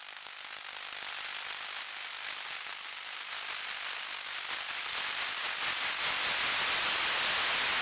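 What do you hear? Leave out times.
Dense crackling static from an analog 1.2 GHz FPV video receiver's audio channel, the noise of a weakening radio link.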